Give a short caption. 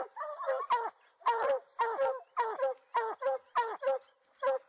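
Several dogs, a black-and-tan coonhound among them, barking treed at the foot of a tree.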